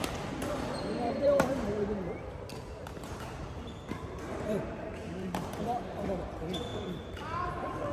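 Badminton rally: sharp, irregular hits of rackets on the shuttlecock, with a couple of short high shoe squeaks on the court floor.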